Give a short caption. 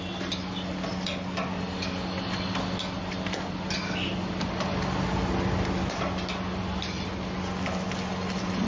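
Metal spatula clinking and scraping on a flat steel griddle as parottas are turned, with irregular sharp clinks over a steady low hum.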